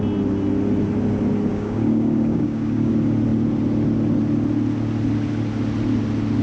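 Sea-Doo personal watercraft engine running under way across the water. The engine note shifts about one and a half seconds in, then holds steady.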